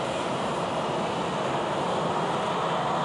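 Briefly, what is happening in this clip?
Jet engines of an Airbus A320-family airliner running at taxi power: a loud, steady rush with a low hum.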